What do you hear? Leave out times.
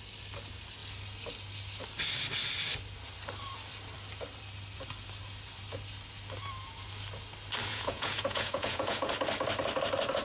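Schoenner 'Lipsia' live-steam toy engine.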